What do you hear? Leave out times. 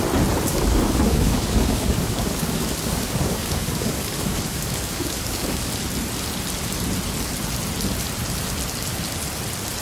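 Steady rain falling, with two rolls of thunder rumbling through it.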